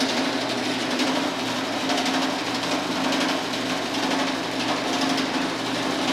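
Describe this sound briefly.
Homemade belt-driven power hammer running at speed, its ram hammering a sheet-metal piece between the dies in a rapid, steady rattle over a constant hum from the motor and belt drive.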